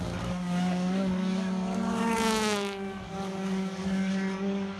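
Turbocharged BTCC touring car engines running on track as the cars brake into and take a corner. The engine note surges loudly about two seconds in, then falls away. This is the kind of on-track sound that includes anti-lag crackle on lift-off.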